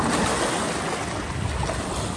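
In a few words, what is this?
waves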